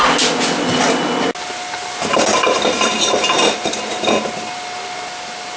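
A loud burp trails off in the first moments. After a cut, a ceramic cookie jar clinks and knocks, a cluster of sharp ceramic clinks over about two seconds as its lid is handled and a hand rummages inside.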